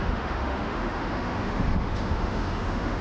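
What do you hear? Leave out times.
Steady low rumble of a vehicle driving along a city road: engine and tyre noise, with traffic around it.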